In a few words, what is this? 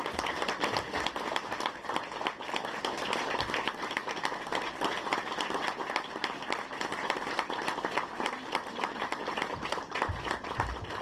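audience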